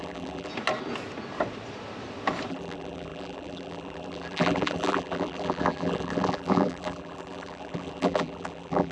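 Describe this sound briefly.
Scattered clicks, knocks and rattles of plastic and metal as a 1997 Corvette's radiator and cooling-fan assembly are worked loose by hand in the engine bay.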